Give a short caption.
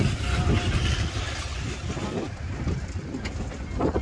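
Tourist road train in motion: a steady low engine rumble with scattered clicks and knocks.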